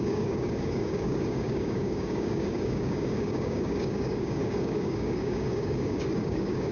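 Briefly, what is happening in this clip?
Steady in-flight cabin noise inside an Airbus A220-300 airliner: a constant low rush from its Pratt & Whitney PW1500G geared turbofan engines and the air streaming past, with faint steady tones above it.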